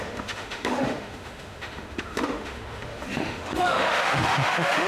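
Tennis ball struck back and forth by rackets on a clay court, several sharp hits about a second apart, then the crowd erupts in loud cheering and applause with shouts about three and a half seconds in as the point ends.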